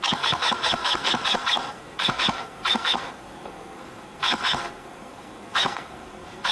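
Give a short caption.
Airsoft electric rifle (AEG) firing semi-auto.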